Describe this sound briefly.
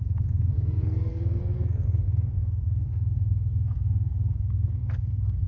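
Idling engine heard close to the exhaust tip of a Mitsubishi sedan, a steady low rumble.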